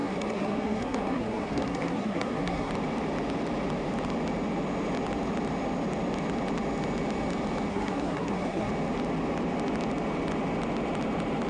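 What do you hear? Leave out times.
Steady, loud aircraft engine noise heard from on board during an aerial flight.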